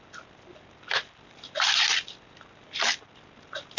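Paper puppet being handled close to the microphone: four short, crisp paper rustles about a second apart, the second a little longer.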